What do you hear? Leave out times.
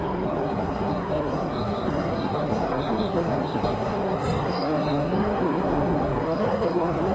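A steady rushing rumble with a low hum under it, and small birds chirping over it again and again in short high notes.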